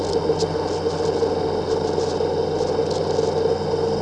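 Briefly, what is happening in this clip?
Motorcycle engine running steadily while riding, with wind and road noise.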